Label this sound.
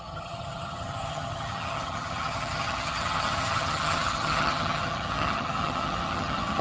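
tractor engine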